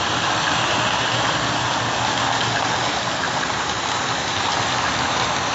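Kato N scale freight train running on Unitrack: a steady rolling hiss of the locomotive and boxcars on the rails, with faint scattered clicks.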